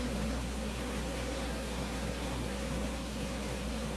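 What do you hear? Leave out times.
Steady electrical hum and hiss of the microphone and sound system, with no other events.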